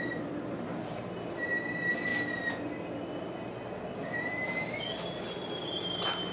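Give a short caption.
Train wheels squealing on the rails in wavering high whistles over the low rumble of the moving car.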